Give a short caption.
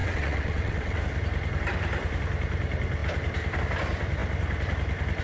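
Steady low engine rumble from heavy machinery and passing traffic.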